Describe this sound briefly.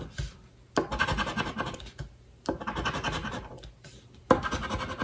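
A round scratcher tool scraping the coating off the number spots of a scratch-off lottery ticket, in repeated strokes.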